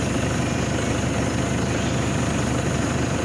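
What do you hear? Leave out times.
An engine idling steadily, a low even hum throughout.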